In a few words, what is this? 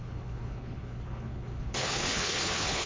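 static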